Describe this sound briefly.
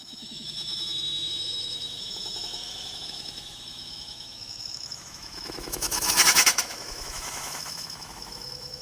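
Outdoor background of insects and birds chirping steadily in a high pitch.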